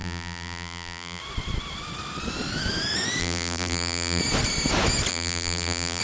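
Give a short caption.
Radio-controlled off-road buggy accelerating, heard from on board.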